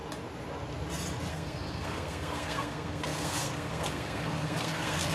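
Chopped onion, capsicum and green chilli frying in oil and sauces in a pan, sizzling steadily while a slotted spoon stirs them, with a few faint scrapes of the spoon and a steady low hum underneath.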